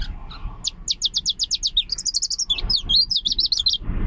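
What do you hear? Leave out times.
Caged leaf warbler singing in bursts of very rapid, high, crisp trills.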